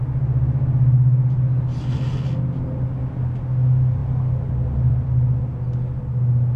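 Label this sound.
rumble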